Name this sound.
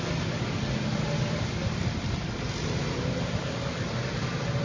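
go-kart engine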